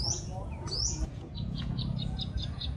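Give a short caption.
Wild birds chirping.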